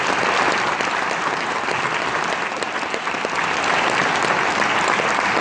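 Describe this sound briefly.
Audience applauding steadily in an auditorium.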